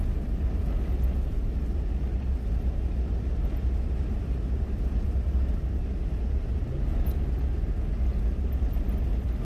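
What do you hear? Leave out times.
Cabin noise of a car driving along a sandy desert dirt track: a steady, loud low rumble of engine, tyres and road.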